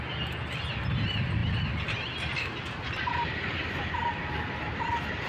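Open-air park ambience: a steady low rumble that swells about a second in, with birds chirping and giving short repeated calls over it.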